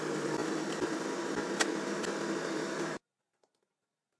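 Electric countertop blender running steadily, pureeing cabbage with water, with one sharp click partway through; the motor noise stops abruptly about three seconds in.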